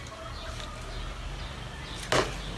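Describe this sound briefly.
Water poured over black pepper seeds in a plastic colander, trickling and dripping through into a tub below.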